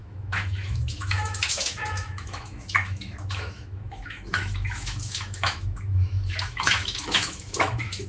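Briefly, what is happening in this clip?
Water poured from a jug and splashed by hand while washing the face over a basin.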